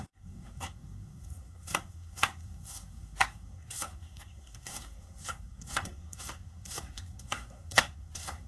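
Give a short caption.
Kitchen knife chopping spring onion on a plastic cutting board.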